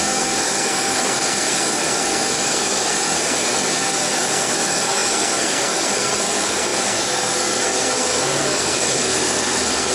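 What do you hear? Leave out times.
Hurco VM II vertical machining centre running its warm-up cycle: a steady mechanical whir with several constant tones in it, unchanging throughout.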